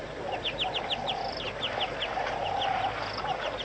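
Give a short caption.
Birds calling.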